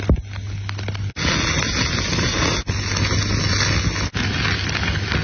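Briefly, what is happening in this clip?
Open flames burning and crackling up from a pot of hot coarse salt as skewered squid grills over them.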